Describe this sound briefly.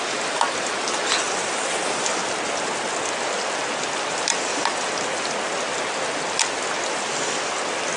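Steady rush of running creek water.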